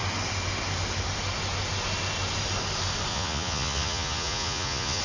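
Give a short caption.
Jet airliner engines, a steady broad rush.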